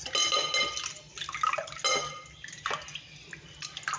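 Water splashing and dripping as handfuls of blanched spinach are lifted and squeezed out of a glass bowl of ice water. There are a few ringing clinks of the wire skimmer against the glass bowl, about half a second in and again near two seconds.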